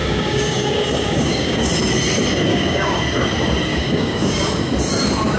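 Stockholm metro train running past along the platform on the near track: a steady rumble of wheels on rail with faint high tones above it.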